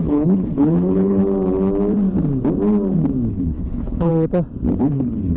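Sport motorcycle engine revving hard, its pitch rising and falling several times as the bike accelerates and backs off while weaving through traffic. There is a short, sharper burst about four seconds in.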